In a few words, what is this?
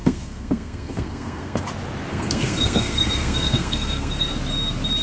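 footsteps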